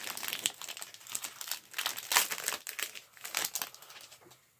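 Foil wrapper of a Pokémon trading-card booster pack crinkling and crackling in the hands as it is pulled open. The crackles are irregular and stop about four and a half seconds in.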